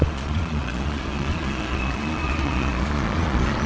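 Low, steady outdoor background rumble, with a faint steady hum through the middle.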